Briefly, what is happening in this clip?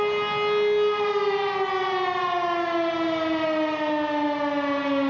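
Air-raid siren wailing.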